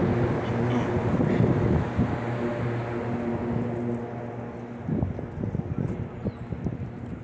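A steady low-pitched hum that slowly fades out over about five seconds, followed by irregular short knocks and bumps over street noise.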